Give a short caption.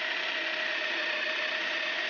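Cordless drill running steadily as it bores anchor-bolt holes down into a concrete block foundation.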